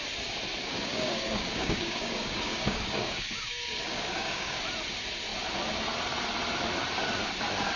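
Electric drive of a 1/6-scale RC crawler whining, its pitch rising and falling with the throttle, over a steady hiss. Two knocks come about one and a half and two and a half seconds in, as the tyres climb the log step.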